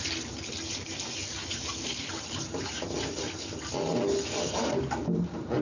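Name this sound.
shower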